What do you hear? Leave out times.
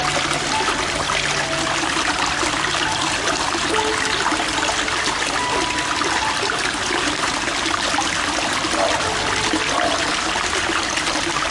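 Garden pond bubbler fountain splashing at the surface, a steady trickling of water.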